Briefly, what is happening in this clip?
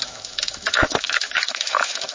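Continuous underwater crackling and clicking heard through a submerged camera.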